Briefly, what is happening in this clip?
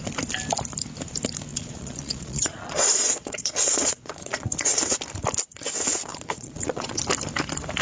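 Close-miked eating sounds: noodles in black sauce being slurped in and chewed, with wet, sticky mouth clicks and smacks and an occasional crunch, in an irregular run throughout.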